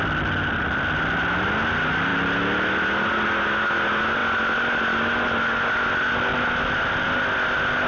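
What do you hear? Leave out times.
Pulling tractor's engine idling with several short throttle blips.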